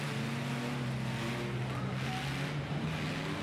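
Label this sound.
car engine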